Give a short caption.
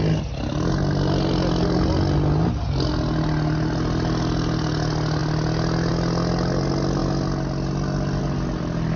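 Scania R-series truck's diesel engine, fitted with an aftermarket exhaust, pulling a loaded dump trailer away and accelerating through the gears. Its deep exhaust note rises and falls with each shift.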